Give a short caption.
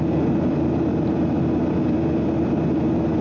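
Boeing 737-800 cabin noise in flight: the steady drone of its CFM56-7B turbofans and rushing airflow, with a constant low hum running through it.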